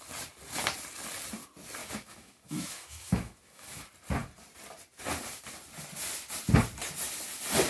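Plastic bag packaging rustling and crinkling in irregular bursts as a heavy bagged speaker is gripped and lifted out of its polystyrene packing, with a few dull bumps; the loudest bump comes about two thirds of the way through.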